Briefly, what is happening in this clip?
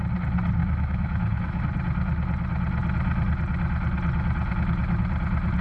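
Race motorcycle engine running steadily while the bike sits stationary, heard close up from the bike itself.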